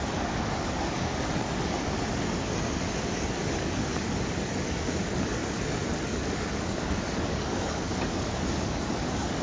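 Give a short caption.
Steady rushing of a fast creek's whitewater cascading down a rocky bed.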